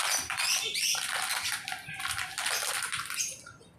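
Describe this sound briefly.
Water heating on small camp stoves, an irregular hiss and bubbling that swells and fades.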